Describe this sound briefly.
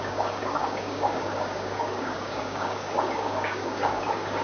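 Aquarium water bubbling and gurgling steadily, with many small pops, over a constant low electric hum.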